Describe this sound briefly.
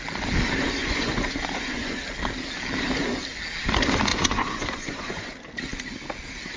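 Mountain bike riding fast down dirt singletrack: a continuous rush of tyre and wind noise, with irregular clunks and rattles as the bike hits roots and compressions.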